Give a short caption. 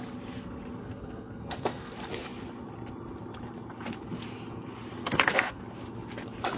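Irregular knocks and clatters as spider crabs and a lobster pot are handled on a dinghy's gunwale: about seven separate sharp knocks spread out with quieter handling between.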